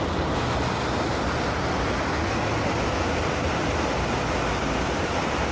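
Steady rushing of a waterfall, an even wash of water noise.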